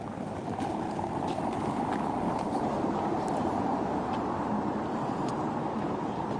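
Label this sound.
car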